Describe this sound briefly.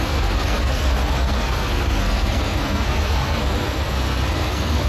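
Steady heavy rain falling, an even hiss with a low rumble underneath.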